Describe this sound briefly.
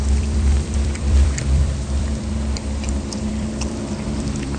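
A steady low engine-like drone runs under light clicks and crackles as wooden chopsticks work noodles on a hot griddle and tap a metal bowl.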